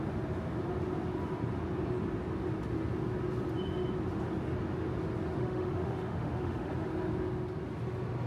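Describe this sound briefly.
Steady supermarket background hum, a mechanical drone with a few held tones, like store refrigeration and ventilation.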